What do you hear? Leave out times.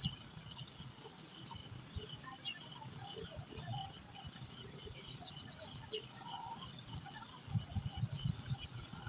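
Steady high-pitched drone of insects.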